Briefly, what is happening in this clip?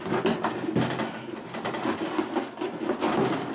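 Cardboard box being opened by hand: the flaps scraping and crumpled magazine-paper packing rustling, in a run of quick crackles and knocks.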